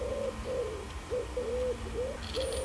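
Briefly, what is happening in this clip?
A pigeon cooing.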